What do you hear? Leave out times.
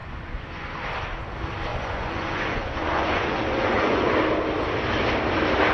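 Airbus A330-800neo's Rolls-Royce Trent 7000 turbofans running as the airliner moves along the runway.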